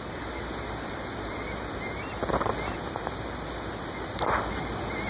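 A few short yips from a small puppy over faint outdoor hiss: a quick cluster a little before halfway, then one sharper, louder yip. The sound cuts off abruptly near the end.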